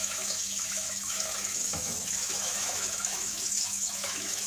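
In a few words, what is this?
kitchen tap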